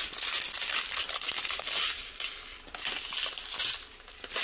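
Small clear plastic bags of resin diamond-painting drills crinkling and rustling as they are handled and turned over, in irregular bursts with small sharp clicks, easing off briefly near the end.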